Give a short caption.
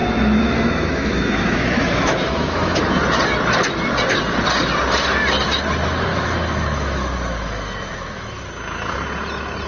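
Farmtrac 6055 T20 Powermaxx tractor's diesel engine running loudly and steadily.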